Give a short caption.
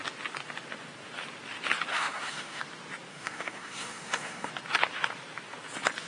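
Scattered faint clicks and taps at irregular intervals over a steady low hiss.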